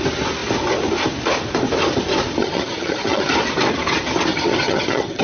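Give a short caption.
A long metal spoon stirring spices into a thick curry paste in a metal pot, scraping and clinking against the pot.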